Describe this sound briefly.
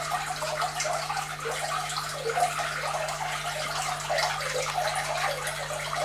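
Aquarium water bubbling and trickling steadily, with a constant low hum underneath.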